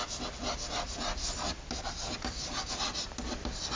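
Chalk writing on a blackboard: a run of short, scratchy strokes with a few sharper taps of the chalk against the board.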